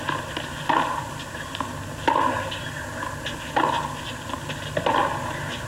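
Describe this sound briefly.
Tennis rally.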